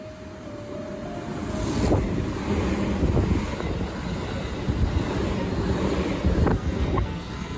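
A JR Central electric train, stainless with orange-and-green stripes, running through the station at speed on wet track. Its sound builds over the first two seconds into a loud rumble and rush of wheels on rails, with two sharp clacks near the end.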